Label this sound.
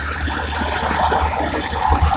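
outdoor ambience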